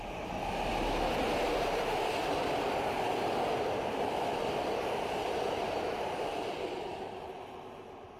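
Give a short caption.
Przewozy Regionalne regional passenger train passing at speed.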